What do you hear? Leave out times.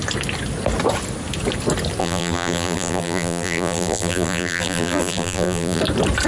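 Young ducks quacking off and on, with light splashing from a duck bathing in a shallow tub of water.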